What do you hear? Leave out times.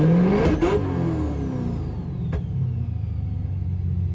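Supercharged LS3 V8 of a 2004 Pontiac GTO, heard from inside the cabin, revving while the car sits stationary at the line. During a held rev a high supercharger whine rises with the engine note, and both drop away together.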